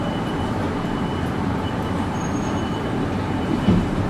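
Steady running noise inside a resistance-controlled 610 series electric multiple unit moving slowly into a depot shed, with a thin high tone that comes and goes. A single thump sounds about four seconds in.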